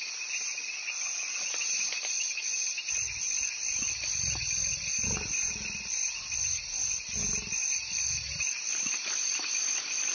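Leopard growling in a series of low rumbles from about two and a half seconds in, over a steady, pulsing chorus of night insects.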